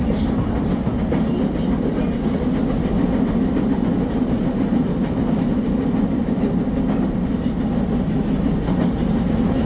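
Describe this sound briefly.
Nagoya Higashiyama Line subway train running on elevated track, heard from inside the front car: a steady rumble of wheels and running gear with faint clicks now and then.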